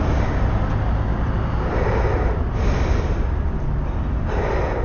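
Motorcycle engine idling with a steady low rumble, and close breathing on the microphone every second or two.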